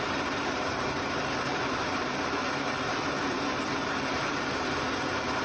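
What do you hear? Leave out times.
Handheld gas torch burning with a steady, loud hiss as its flame heats rusted spoke nipples on a wheel hub to loosen them.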